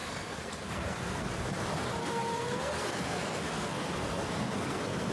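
Ocean surf breaking and washing up the beach in shallow water, a steady rushing wash.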